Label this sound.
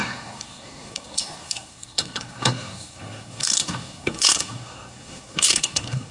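ratchet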